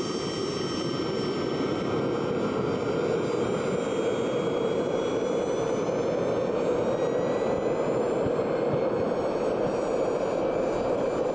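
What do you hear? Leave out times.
Swiwin SW120B RC turbojet engine throttling up.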